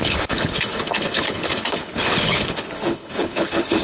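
Car keys jangling, with scattered light clicks and knocks.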